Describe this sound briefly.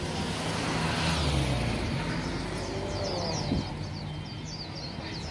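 Caged Swinhoe's white-eyes singing, a dense run of fast, high twittering from several birds.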